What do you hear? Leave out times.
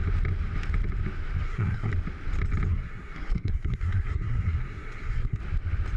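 Off-road motorcycle ridden fast along a dirt trail, its engine noise mixed with heavy wind buffeting on a helmet-mounted camera.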